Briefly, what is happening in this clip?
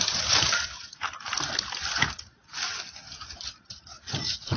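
Wood fire crackling and snapping in a mud stove's firebox, with dry sticks and leaves rustling and breaking as they are pushed into the flames.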